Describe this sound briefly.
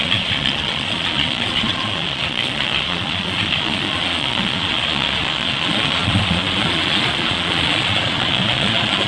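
A train running on rails.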